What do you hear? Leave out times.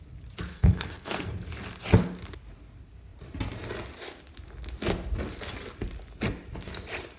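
Sticky slime mixed with foam beads and glitter being squished, kneaded and stretched by hand, giving a dense, irregular run of wet clicks and crackles with a few louder snaps.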